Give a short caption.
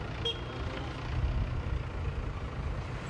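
City street traffic.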